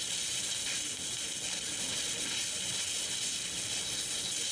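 Liquid CO2 venting from the top valve of a 1-liter stainless sample cylinder: a steady hiss with faint crackles as the overfill blows off as a snow and vapor stream. Venting goes on until the sputtering turns to all vapor, the sign that the liquid level has dropped below the dip tube and the fill is at a safe amount.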